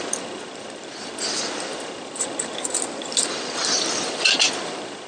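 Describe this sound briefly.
A small metal kettle clinking as it is set on a little stick fire and shifted about.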